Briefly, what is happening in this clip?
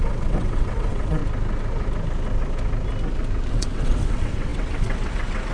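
Campervan engine running with a steady low drone as the van drives slowly onto a petrol station forecourt, heard from inside the cab.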